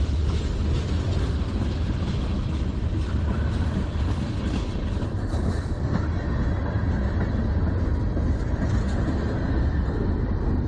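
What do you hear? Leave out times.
Freight cars of a CN manifest train rolling past close by: a steady loud rumble of steel wheels on rail with clickety-clack over the rail joints.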